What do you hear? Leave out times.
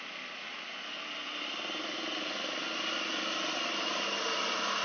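A motor vehicle passing on the road.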